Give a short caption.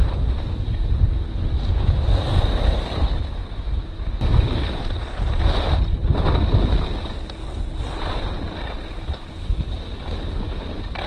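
Wind buffeting a moving action-camera microphone during a ski descent, with the rushing scrape of ski edges on hard-packed snow swelling and fading with each turn. A faint steady high whine sits underneath.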